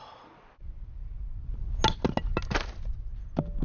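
A hatchet strikes a piece of firewood about two seconds in, splitting it. The blade rings on impact, followed by a quick run of sharp cracks and clatters as the split pieces fall. A lighter knock comes near the end.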